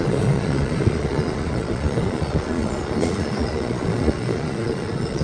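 Amtrak Northeast Regional's stainless-steel Amfleet passenger cars rolling past with a steady rumble of wheels on rail. A few sharp clacks come in the second half, over a faint high wheel squeal.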